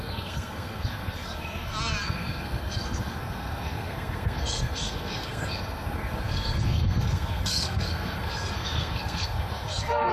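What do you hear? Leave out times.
Diesel locomotive air horn sounding a chord of several tones.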